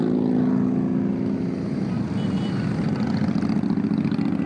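A procession of large touring motorcycles passing one after another at a steady parade pace, their engines running as a continuous rumble. One bike's engine note is loudest during the first two seconds, then fades as it passes.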